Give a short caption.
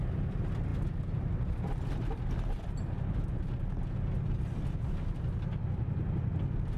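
1989 Ford Mustang GT's 5.0 V8 running steadily with a low rumble.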